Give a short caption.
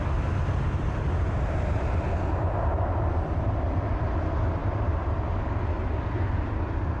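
Airbus A330-243's Rolls-Royce Trent 700 turbofan engines at takeoff thrust during the takeoff roll.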